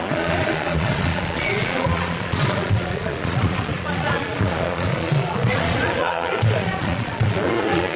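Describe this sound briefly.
A ball bouncing repeatedly on a sports-hall floor, with indistinct chatter of several voices in the hall.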